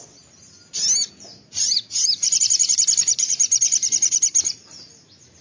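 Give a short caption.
Male olive-backed sunbird singing: long, fast, high-pitched trilling phrases, repeated in several bursts with short breaks between them.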